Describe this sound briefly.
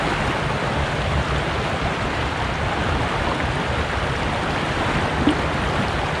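River water flowing over a shallow gravel riffle.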